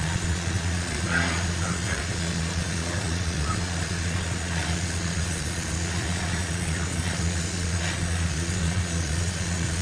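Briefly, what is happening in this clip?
Steady drone and hiss of a hobby paint spray booth's extraction fan running.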